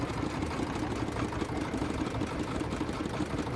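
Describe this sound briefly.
Vintage Lister stationary engines running with a rapid, even beat that goes on steadily throughout.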